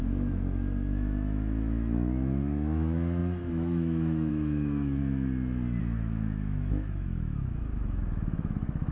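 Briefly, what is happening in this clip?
KTM 125 Duke single-cylinder engine with an Akrapovic exhaust, revving up and easing off through the gears under way.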